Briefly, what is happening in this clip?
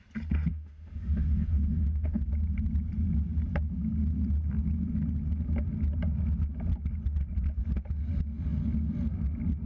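Wind buffeting a GoPro Hero3+ action camera's microphone on a moving road bike.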